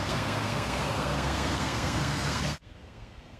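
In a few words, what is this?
traffic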